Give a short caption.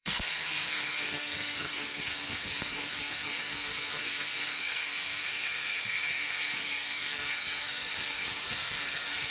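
Angle grinder with a flap disc grinding rusty steel clamped in a bench vise, throwing sparks.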